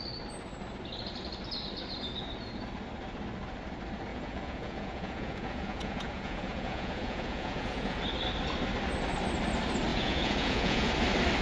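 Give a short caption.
Rebuilt West Country class steam locomotive hauling a passenger train past.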